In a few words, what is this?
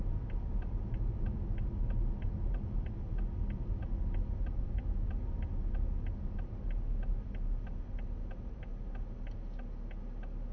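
turn signal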